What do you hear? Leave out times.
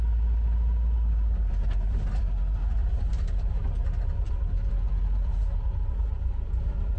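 A walk-behind tractor's engine chugging briefly.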